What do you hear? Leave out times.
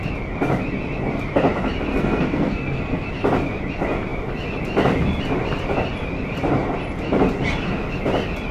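Inside a JR East GV-E400 series diesel-electric railcar running along the line.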